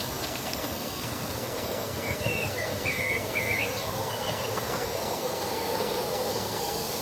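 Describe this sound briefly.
Live-steam 5-inch gauge model steam locomotives running on ground-level track, with steady steam hissing and wheel noise on the rails.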